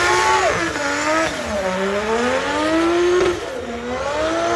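Drift car's engine revving hard as it slides through a corner, the pitch climbing and dropping several times as the driver works the throttle.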